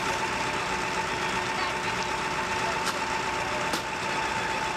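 An engine of the fire apparatus runs steadily with a constant whine. A few sharp clicks or snaps come in the second half.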